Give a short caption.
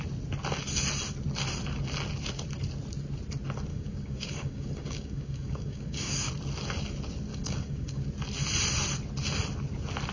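Hands squeezing and crushing loose powdered gym chalk and cornstarch.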